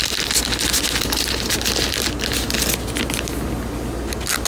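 Thin plastic crinkling and crackling as a trading card is handled, dense for the first couple of seconds, then sparser, with a few sharper ticks near the end.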